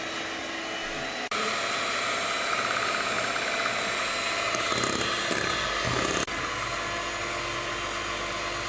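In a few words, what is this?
hand mixer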